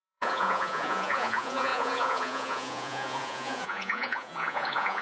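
Fountain water splashing and gurgling, cutting in abruptly about half a second in, with a few steady low tones underneath.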